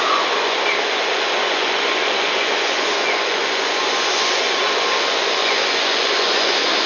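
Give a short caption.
N700S Shinkansen train starting to pull out along the platform: a steady hiss from its electrical equipment and running gear.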